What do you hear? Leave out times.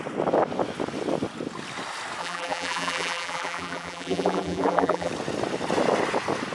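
Gusty wind buffeting the microphone in irregular bursts, over sea waves washing on the shore.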